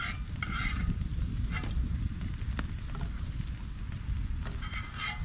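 Steady low rumble, with a few short chirping calls from farm poultry and one pitched, honk-like call near the end.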